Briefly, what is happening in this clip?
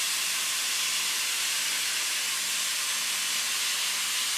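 Steady hiss of air and water being sucked through a stand-on weighted carpet extraction tool and its vacuum hose as it pulls water out of soaked carpet.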